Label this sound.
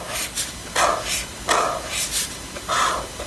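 brush pen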